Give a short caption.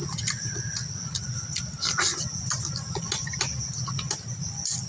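Close-up eating sounds: chewing and lip-smacking in scattered sharp clicks as food is eaten by hand, over a steady high drone of insects.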